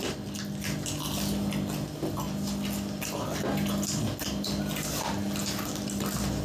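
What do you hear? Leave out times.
Close-up biting and chewing of fried samosas: scattered small crunches and wet mouth sounds.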